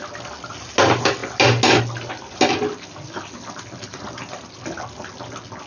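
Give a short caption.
Sharp clinks and knocks of a glass pot lid and metal pans being handled.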